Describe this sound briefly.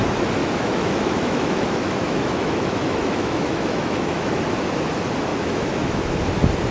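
Strong wind rushing through swaying oak trees, a steady wash of noise like surf.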